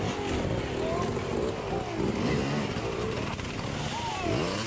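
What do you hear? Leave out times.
Enduro dirt bike engines revving in bursts, rising and falling, as the riders climb a steep rocky section.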